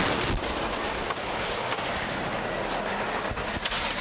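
A large truck with dual rear wheels passing close by: loud, steady engine and tyre noise.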